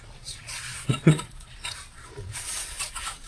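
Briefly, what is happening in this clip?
TIG welding arc on a stainless steel tube.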